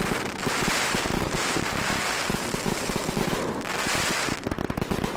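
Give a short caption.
Swords 136-shot XL aerial finale set, its four aerial cakes firing together: a dense, unbroken barrage of loud bangs and crackling breaks.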